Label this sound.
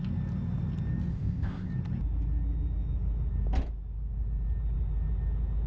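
car engine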